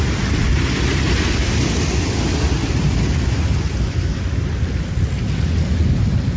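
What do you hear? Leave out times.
Wind buffeting the microphone as a steady low rumble.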